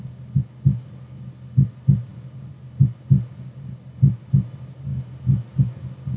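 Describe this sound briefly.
A slow heartbeat.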